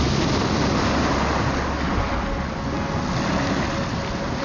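Surf: small waves breaking and washing up a pebble beach, a steady hiss that swells and eases.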